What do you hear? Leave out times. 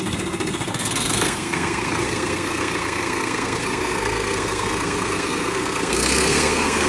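Swaraj 963 FE tractor's diesel engine running steadily at idle.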